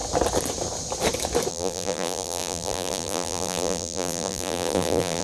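Clear plastic packaging bag crinkling and rustling as it is opened and handled, in short irregular crackles, the loudest about five seconds in.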